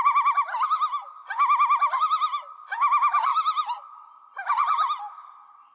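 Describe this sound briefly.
Animal calls.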